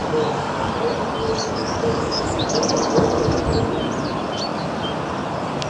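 Rural outdoor ambience: small birds singing with scattered high chirps and a quick trill about two and a half seconds in, over a soft, steady background hiss. A low hooting note repeats every half second or so through the first half.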